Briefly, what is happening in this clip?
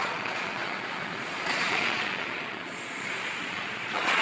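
Ice hockey skates carving and scraping across rink ice during play, with a few sudden, sharp scraping swishes.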